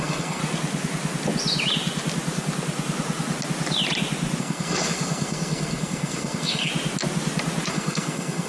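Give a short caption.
Songbirds calling.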